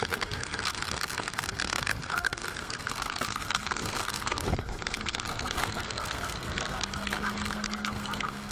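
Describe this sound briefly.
Storm wind and rain battering a motorized outrigger boat at sea, a loud, dense rush that buffets the microphone. Beneath it the boat's engine drones as a steady low note.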